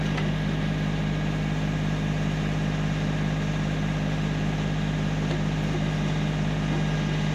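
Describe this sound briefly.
John Deere compact tractor's diesel engine running steadily at working speed, powering the backhoe's hydraulics while the bucket digs a trench.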